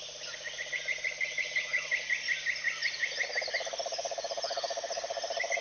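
Frogs and insects calling: a steady series of quick high chirps, about five a second, that pauses for a while and returns near the end, joined from about three seconds in by a lower, very rapid trill.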